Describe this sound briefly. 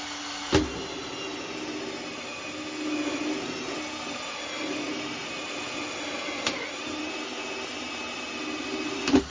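Power drill running a 40 mm hole saw through 110 mm PVC waste pipe.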